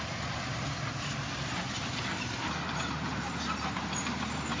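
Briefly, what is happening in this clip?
Diesel dump truck engine running steadily while the truck raises its tipper bed to unload red gravel, with scattered small clatters of stones.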